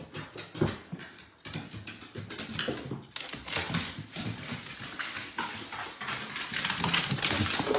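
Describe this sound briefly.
A dog's claws and paws clicking and knocking on wooden stairs as it goes down them, a quick irregular run of footfalls.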